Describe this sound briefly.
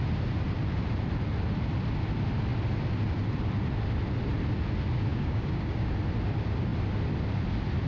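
BRM Citius ultralight aeroplane in steady flight: wind rushing over a wing-mounted camera, with the low, even drone of the propeller engine underneath.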